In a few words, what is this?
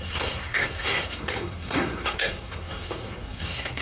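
clicks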